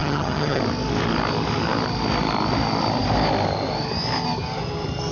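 Radio-controlled model helicopter flying, its motor and rotor giving a steady high whine that wavers slightly in pitch.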